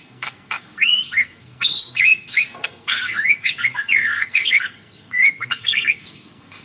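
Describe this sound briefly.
Small parrots chirping and chattering: a rapid, continuous stream of short warbled and squawky calls rising and falling in pitch.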